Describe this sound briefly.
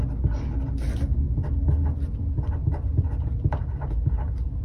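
Pen writing on a paper planner page: faint, irregular scratching with small taps of the pen tip.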